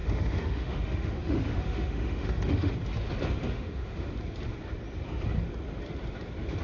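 New York City Subway train running on elevated track: a steady low rumble with occasional clatter of wheels on the rails.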